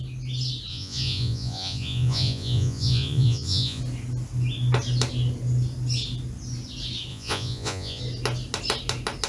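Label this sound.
bird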